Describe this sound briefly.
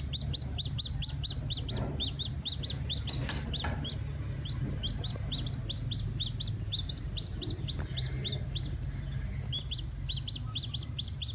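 Small black chick peeping.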